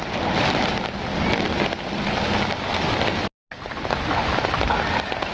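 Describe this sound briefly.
Heavy rain pouring onto flooded pavement and parked cars, a steady dense hiss.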